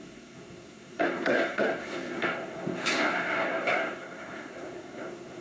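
A bobcat batting a small ball on a hard vinyl floor: a burst of sharp knocks and clatters, the loudest about one and a half seconds in, thinning out over the next few seconds over a faint steady hiss.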